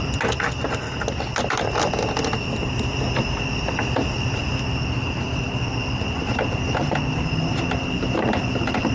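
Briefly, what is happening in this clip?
Scattered light metallic clicks and taps from a screwdriver-handled socket driver turning the headlight's mounting bolts, over a steady high-pitched insect trill.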